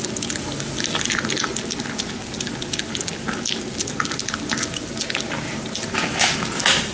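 Maltese dog eating dry kibble from a person's palm: irregular crisp crunches and chewing clicks, with one louder crunch near the end.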